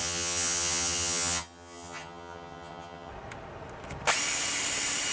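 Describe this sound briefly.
Makita cordless drill running at a steady speed, boring holes into chair rail molding.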